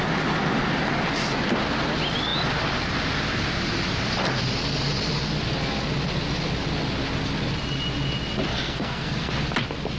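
Steady hum of road traffic, broken by a few short knocks and clicks from scuffling at a car door.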